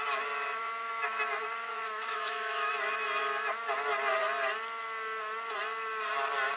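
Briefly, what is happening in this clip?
Rayco RG1635 Super Jr. stump grinder running steadily as its cutter wheel works the stump, the engine's pitch dipping and recovering again and again under the load.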